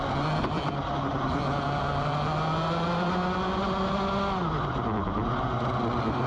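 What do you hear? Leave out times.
Vortex ROK GP kart's 125cc two-stroke engine heard onboard, running hard on the throttle.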